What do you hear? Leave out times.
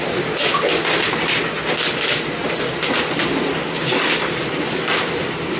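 Corrugated cardboard sheets and bubble wrap being handled, folded and pressed down by hand: irregular rustling, crackling and scraping, over a steady low hum.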